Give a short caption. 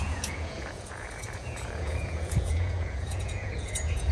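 Birds chirping outdoors.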